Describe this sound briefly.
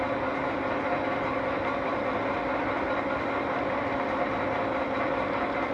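Nishimori engine lathe running under power with its 3-jaw chuck spinning: a steady motor and headstock gear drive hum with a faint high whine.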